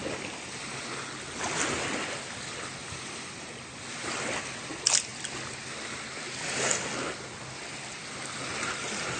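Small waves lapping at a lake shore, in soft swells every two or three seconds, over a faint steady low hum. A single short sharp click comes a little past the middle.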